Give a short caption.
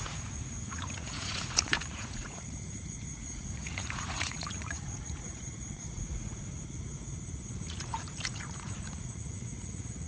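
Night insects trilling steadily in a high, pulsing chorus, with a few sharp clicks and rustles from the net and plants being handled in the water.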